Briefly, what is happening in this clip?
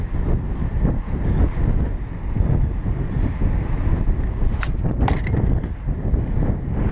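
Wind buffeting a chest-mounted action camera's microphone while a bicycle is ridden, with tyre noise, rattles and now and then a sharp click from the bike.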